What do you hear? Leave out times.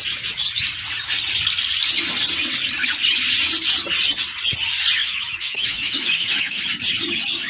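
Many caged birds in an aviary chirping rapidly and continuously, high-pitched and dense, with an occasional sharp click.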